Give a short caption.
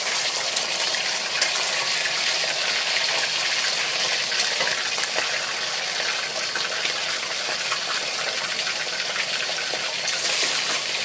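Raw pork spare ribs frying in hot oil in a pan, a steady loud sizzle and crackle as the moisture in the fresh meat boils off in the oil.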